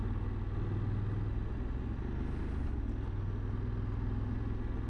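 Adventure motorcycle engine running steadily while riding at about 40 km/h, a low steady drone with wind noise on the helmet-level microphone.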